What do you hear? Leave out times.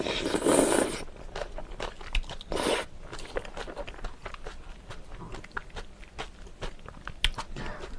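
Close-miked chewing of jjajangmyeon, black-bean-sauce noodles with vegetables, with many small wet mouth clicks.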